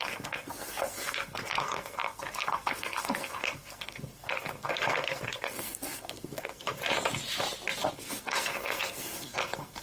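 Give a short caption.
French bulldog eating dry kibble from a plastic slow-feeder bowl: irregular crunching and pellets clattering against the plastic as it noses them out from between the bowl's raised knobs.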